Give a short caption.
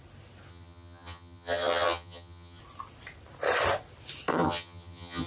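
A child slurping instant ramen noodles.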